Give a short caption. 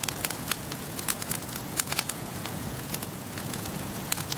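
Wood fire crackling in a fireplace.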